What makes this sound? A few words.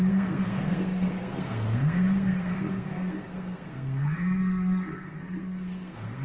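voice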